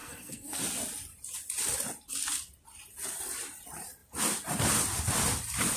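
A woven plastic feed sack being shaken out, its rustling mixed with cut leaves and greens tumbling onto a pile, in irregular bursts that are loudest about halfway through. Native pigs feed at the pile.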